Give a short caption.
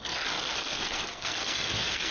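Aluminium foil crinkling and rustling as it is peeled off a baking tray, with many small crackles.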